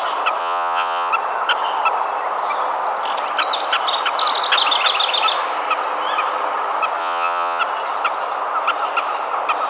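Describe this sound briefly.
Black-tailed prairie dog alarm calls.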